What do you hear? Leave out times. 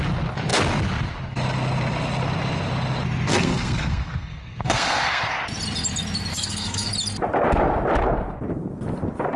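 Battle sounds cut together: the engines of tracked armoured vehicles (tanks and an infantry fighting vehicle) running with a low steady drone, under repeated gunshots and heavier artillery-like firing.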